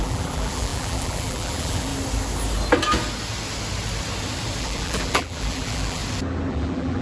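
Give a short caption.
Metal spatula and knife clinking and knocking against the steel plates of a commercial contact grill during toast-making, about ten sharp scattered clinks over a steady kitchen and street background.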